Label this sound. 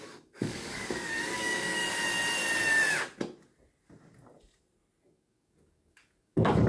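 cordless drill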